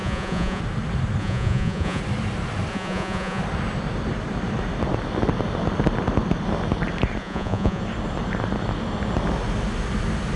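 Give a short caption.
CNC machining centre drilling Hastelloy with a half-inch Kennametal GoDrill at 611 RPM under flood coolant: a steady coolant spray hiss and machine running noise.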